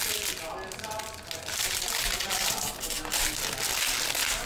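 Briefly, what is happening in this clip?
Foil trading-card pack wrappers crinkling and tearing as they are ripped open by hand, in a long run of sharp crackles.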